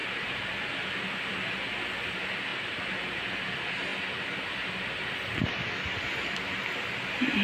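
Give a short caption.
Steady airy hiss of an oxygen machine running and feeding a sleeping patient's face mask.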